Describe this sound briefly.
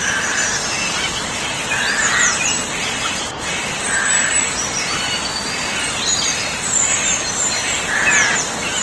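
Birds chirping over a steady background hiss.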